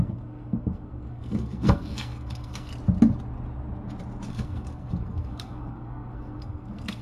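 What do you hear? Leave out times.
Irregular knocks and clatter of kitchen prep on a wooden cutting board, with a knife and a bowl being handled, over a steady low hum.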